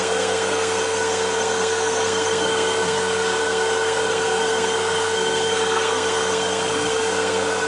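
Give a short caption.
Upright vacuum cleaner running with a steady motor drone and a constant hum.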